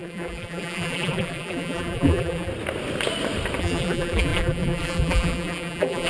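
Ice skates scraping and carving the ice, with wind rushing over a helmet-mounted camera's microphone as the wearer skates. A few sharp clacks of hockey play cut through, the sharpest about five and a half seconds in.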